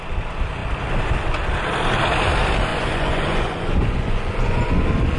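Motorcycle riding through town: engine running under heavy wind buffeting on the microphone, with a broad hiss that swells and fades around the middle.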